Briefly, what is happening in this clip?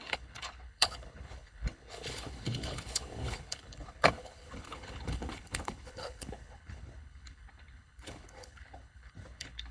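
Plastic wiring connectors and loose cables being handled and plugged together behind a car dashboard.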